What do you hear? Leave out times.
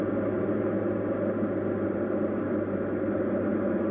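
Light aircraft's single piston engine and propeller running at a steady approach power, heard as a constant drone inside the cockpit during the descent to landing.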